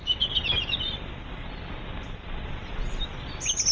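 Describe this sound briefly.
Wild songbirds calling and singing: short chirps and whistled glides.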